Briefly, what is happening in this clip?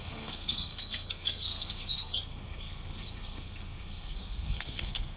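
Guinea pigs squeaking.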